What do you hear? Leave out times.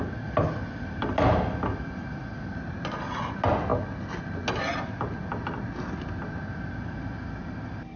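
Metal spatula and glass pan lid clattering and scraping against a frying pan as a flatbread is turned over and covered.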